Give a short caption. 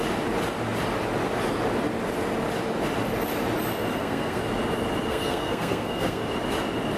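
R160 subway train in an underground station: a loud, even rumble with a constant low hum and a faint high whine running over it.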